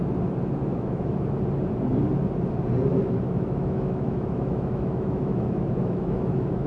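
Steady low room hum with a few faint held tones, like ventilation or equipment fan noise in a meeting room.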